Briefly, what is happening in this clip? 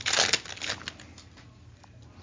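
A basketball trading-card pack's wrapper being torn open and crinkled.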